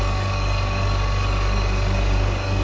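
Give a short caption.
Semi-hermetic refrigeration compressor of an ice cream machine running steadily: a constant low hum with a few faint, steady higher tones above it.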